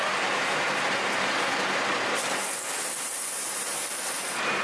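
Colchester Master 2500 lathe spinning with a strip of abrasive cloth held against the turning metal workpiece, a steady running noise with a bright rasping hiss added from about halfway through until near the end as the cloth rubs the surface.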